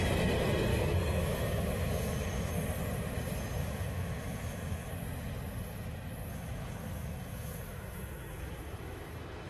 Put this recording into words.
Next to the tracks, Train traveling through, Zoom H4n+ Rode NT4